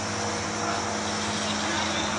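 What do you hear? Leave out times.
A steady low engine-like drone that holds one pitch throughout, with faint voices underneath.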